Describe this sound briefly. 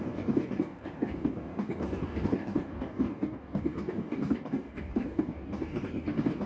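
DE10 diesel-hydraulic locomotive passing with a steady engine hum.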